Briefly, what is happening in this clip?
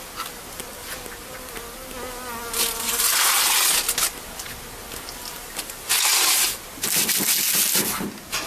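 Bees buzzing in a steady drone.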